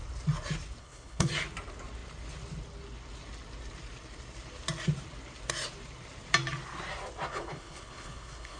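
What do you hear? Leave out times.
Wooden spoon stirring and scraping green peppers and dried anchovies in a nonstick frying pan, with irregular knocks of the spoon against the pan over a low sizzle of frying.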